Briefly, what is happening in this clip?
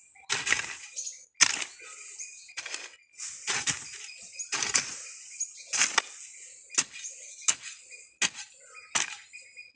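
Soil pouring down through a wire-mesh sieve in two long, hissing pours with a short gap between.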